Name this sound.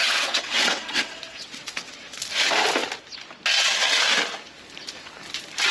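shovel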